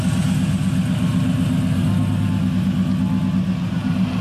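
Supercharged engine of a square-body Chevrolet C10 short-bed pickup running steadily with a low, pulsing exhaust note as the truck rolls away.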